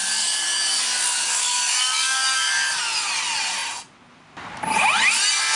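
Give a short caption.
Makita 40V XGT HS009G 235 mm cordless circular saw spinning up with a rising whine and cutting down into a thick timber post at full depth of cut.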